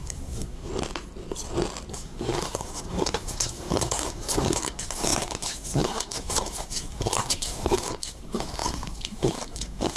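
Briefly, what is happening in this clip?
A person biting and chewing mouthfuls of shaved ice close to a clip-on microphone.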